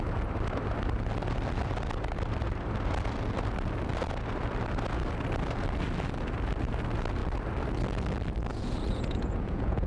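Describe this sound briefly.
Heavy wind buffeting the microphone on a moving motorcycle, steady and loud, with the bike's engine running underneath.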